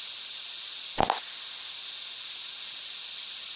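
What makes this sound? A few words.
click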